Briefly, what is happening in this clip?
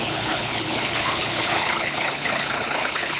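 BSR-HX400C wood chipper running and chipping wood.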